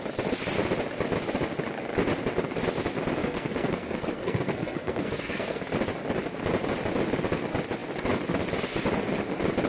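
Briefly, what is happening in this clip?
Fireworks and firecrackers going off without pause: a dense, continuous crackle of rapid pops and bangs.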